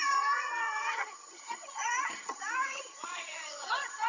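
Children's high-pitched voices yelling and calling out at play: one long drawn-out yell in the first second, then several shorter shouts.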